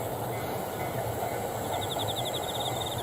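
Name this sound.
cricket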